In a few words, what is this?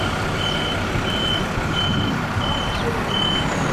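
reversing alarm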